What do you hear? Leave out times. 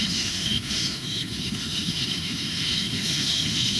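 A sand martin colony calling: a continuous dense chatter of many dry, high twitters from birds at their nest burrows.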